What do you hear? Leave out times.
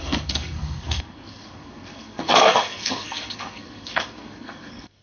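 Puppies scuffling and scratching on a floor as they paw at a toy.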